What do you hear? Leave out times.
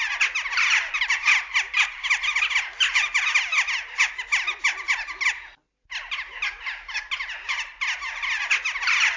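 Western jackdaws calling.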